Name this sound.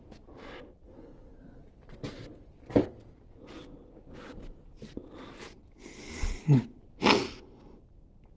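footsteps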